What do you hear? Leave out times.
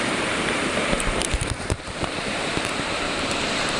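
Rushing white water of a river rapid, a steady loud rush, with a few short thumps.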